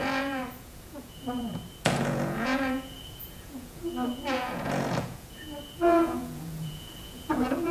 Mladinska, Maribor, Slovenia - late night creaky lullaby for cricket/11
cricket outside, exercising creaking with wooden doors inside
August 2012